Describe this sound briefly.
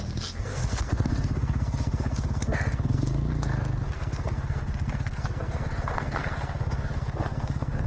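A dirt bike's engine running close by at low, steady revs, under the rattle and crunch of bike tyres rolling over loose rock.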